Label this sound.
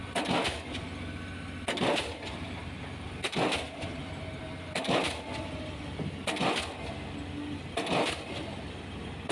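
pile driver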